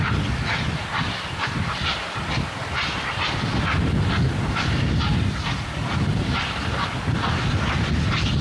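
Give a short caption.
Norfolk & Western J-class steam locomotive 611 and its passenger train rolling in over yard switches.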